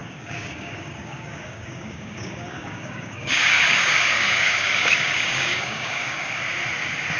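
Grated coconut mixed with sugar hitting a hot kadai and sizzling. The sizzle starts suddenly about halfway through and eases a little a couple of seconds later.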